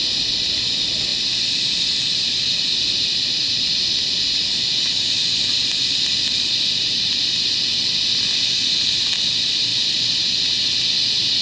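TIG welding arc on mild steel, fed with ER70S-2 filler rod, giving a steady, even hiss.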